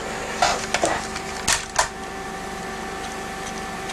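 Plastic clicks and knocks as the cover of a small Panasonic cassette player is handled and snapped shut: five or so sharp clicks in the first two seconds, the loudest one about two thirds of the way through. A faint steady hum is heard after them.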